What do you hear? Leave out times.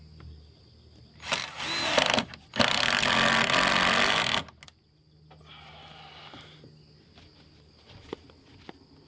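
Ryobi cordless drill driving a screw into treated lumber, running in two goes.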